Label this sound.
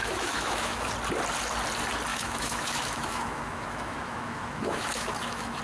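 swimmer splashing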